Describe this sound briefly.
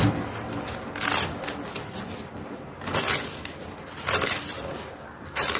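Serrated knife shaving the fibrous outer skin off an artichoke stem.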